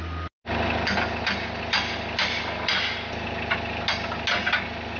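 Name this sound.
machine engine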